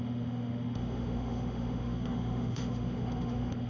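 Steady low hum of a small electric motor, with a few light clicks and one sharper click about two-thirds of the way through.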